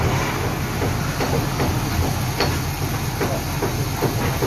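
Truck engine running steadily to power a Furukawa Unic truck-mounted crane's hydraulics during a lift, with a string of light ticks, two or three a second, from about a second in.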